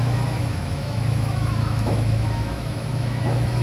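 A steady low mechanical hum, like a nearby engine running, with faint voices in the background.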